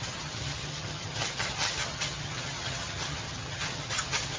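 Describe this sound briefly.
Outdoor forest ambience: dry leaves and twigs rustling and crackling in irregular bursts over a steady low rumble.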